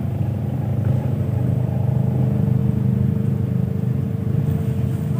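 An engine running steadily off-screen, a low hum that grows a little louder in the middle and eases off again.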